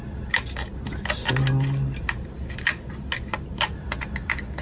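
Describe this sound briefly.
Scattered small plastic clicks and taps as three small batteries are pressed into the battery compartment in the base of an LED sensor soap dispenser.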